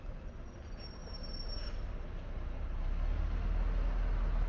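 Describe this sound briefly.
Open-top double-decker sightseeing bus driving past close by.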